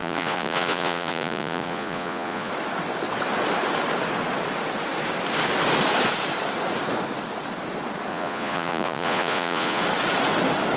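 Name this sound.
ocean waves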